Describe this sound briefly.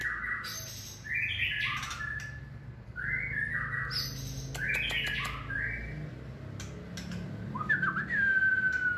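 White-rumped shama singing in breeding condition: loud, clear whistled notes, several sliding down in pitch.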